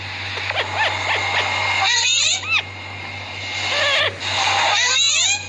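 Green parakeet calling: a few short chirps, then two longer bursts of rapid warbling calls, about two and four and a half seconds in.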